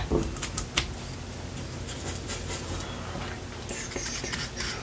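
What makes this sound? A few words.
whistling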